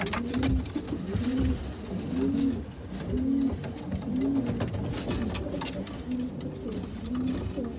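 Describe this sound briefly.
Owl pigeons cooing inside a small wooden loft.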